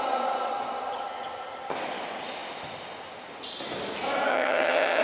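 Futsal ball being kicked and bouncing on an indoor hall court, a few sharp knocks, with players' shouts rising and getting louder near the end.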